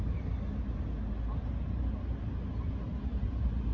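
Steady low outdoor rumble with a faint hum in it.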